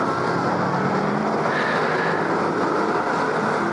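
Several BriSCA F1 stock car V8 engines running hard as a pack of cars races past, a loud, steady, overlapping engine noise.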